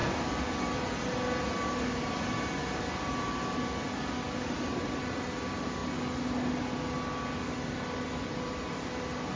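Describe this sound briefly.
Horizontal fibre baling press running: a steady hum and whine from its hydraulic power unit.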